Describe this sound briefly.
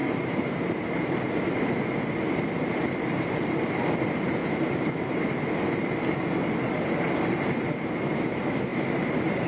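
Steady cabin noise inside an Airbus A330-300 on approach: a constant rumble of engines and airflow with a thin, steady whine above it.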